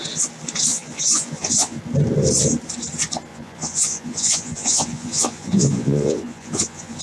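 Cardboard 1989 Score football trading cards slid off a stack one after another by gloved hands, a soft papery swish about twice a second. Two short, soft, low sounds come in about two and six seconds in.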